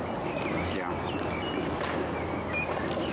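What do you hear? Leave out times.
Birds chirping in the background: short, scattered whistled chirps over a steady outdoor hum, with a few faint clicks from eating.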